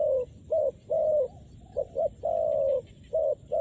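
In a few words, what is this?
dove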